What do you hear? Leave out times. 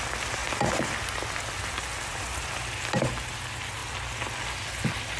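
Sweet potato leaves and onion sizzling as they sauté in a frying pan, a steady hiss with a low hum underneath.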